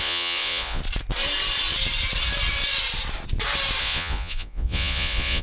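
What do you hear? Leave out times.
A handheld power sander grinds paint and rust off a steel yacht transom.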